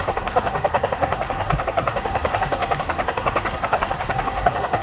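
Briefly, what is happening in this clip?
Bure Valley Railway No. 9 'Mark Timothy', a 15-inch gauge steam locomotive, running with its train at a fast, even rhythmic beat.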